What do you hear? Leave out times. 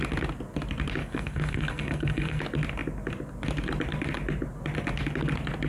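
Mechanical keyboard fitted with Gateron Ink V2 switches being typed on fast and continuously: a dense run of keystroke clacks with a few brief pauses.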